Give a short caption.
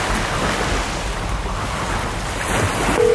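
Sea surf breaking with wind buffeting the microphone.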